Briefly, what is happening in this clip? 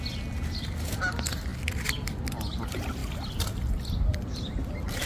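Canada geese giving short, repeated calls over a steady low rumble.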